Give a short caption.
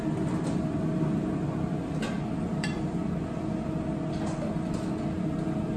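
Steady hum of restaurant kitchen ventilation fans, with scattered clinks and knocks of a metal spatula against pans and a plate as the steak is served.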